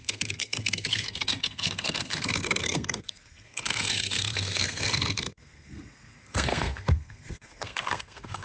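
Stitching being picked and torn out around a sneaker's insole board with a small hand tool: rapid ticks and snaps of thread with scraping. A steady scrape lasts about two seconds near the middle, then separate snaps follow.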